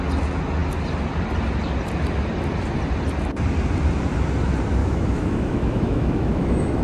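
Outdoor city ambience: a steady low rumble of distant traffic, growing slightly louder near the end.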